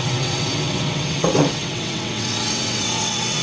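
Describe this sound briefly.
Craftsman 113 table saw running and cutting wood: a steady motor hum under the noise of the blade in the wood.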